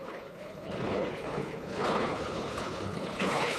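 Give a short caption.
Hand pallet jack being wheeled and worked on a concrete floor.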